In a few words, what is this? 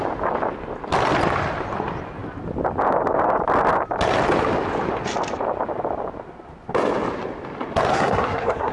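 fireworks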